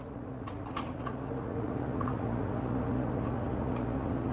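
Vintage Symphonic record player's automatic return cycling: the tonearm lifts off the record and swings back to its rest with a few soft mechanical clicks, ending in one sharper click near the end. A steady hum from the warmed-up tube amplifier runs underneath.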